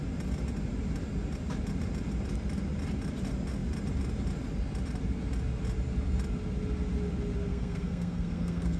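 Steady low rumble of a jet airliner's engines and airframe heard from inside the cabin while the plane taxis after landing. A faint steady hum comes in a little past halfway.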